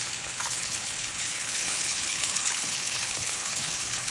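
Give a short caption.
Sliced zucchini, onion and red bell pepper sizzling steadily in a nonstick frying pan, with a few sharp clicks scattered through.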